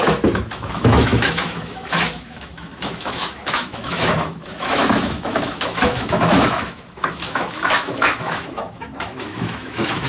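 Bamboo slats of a raised platform clattering and knocking as they are pried up and pulled apart by hand, with many irregular sharp knocks.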